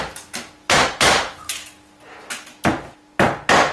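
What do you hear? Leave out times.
Claw hammer driving nails into wooden cladding boards.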